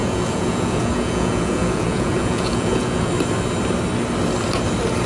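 Steady mechanical hum and whir of a frozen-drink slushie machine running. Two short sharp clicks, the second and louder one about three-quarters of the way through.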